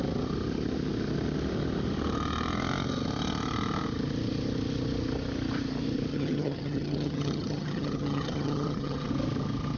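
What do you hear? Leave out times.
ATV engine running steadily along a dirt trail, heard close up, its pitch rising and falling a little with the throttle.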